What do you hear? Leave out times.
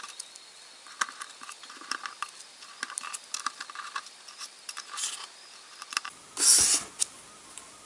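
Small cardboard jigsaw puzzle pieces being handled and pressed into place on a tabletop: irregular light clicks and taps.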